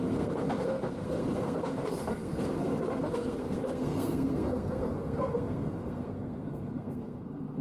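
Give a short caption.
Loaded narrow-gauge grain hopper wagons rolling past, with a steady rumble and wheels clattering over the rail joints, and a few short high wheel squeals. The sound eases slightly as the last wagons go by.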